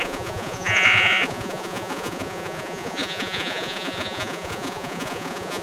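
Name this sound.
bird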